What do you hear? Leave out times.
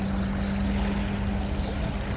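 Small waves washing over a rocky shoreline, with a steady low engine hum underneath.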